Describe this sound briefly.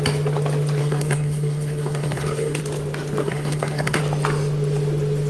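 Plastic bottle of dish soap, vinegar, water and salt shaken by hand to mix and dissolve the salt, heard as faint scattered taps over a steady low hum.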